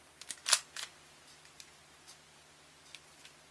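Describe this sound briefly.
Rubik's Cube layers being turned by hand.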